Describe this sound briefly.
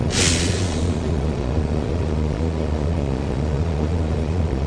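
A NABI 40-SFW transit bus's Cummins ISL9 diesel engine running steadily with a low rumble, heard from aboard the bus.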